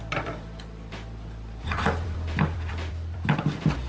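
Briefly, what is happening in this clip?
Paper banknotes and envelopes being handled on a wooden table: scattered soft rustles and light taps.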